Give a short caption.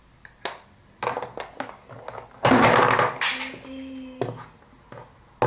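A woman speaking in short phrases with pauses, close to the microphone in a small room.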